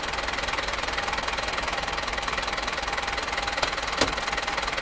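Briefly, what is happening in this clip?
Car engine running steadily as a taxi pulls up, a rough, noisy hum.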